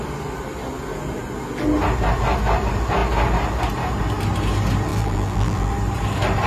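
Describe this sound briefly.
Battered potato slices deep-frying in a wok of hot oil, with a wire-mesh strainer scraping and clattering against the metal as the fried pieces are lifted out.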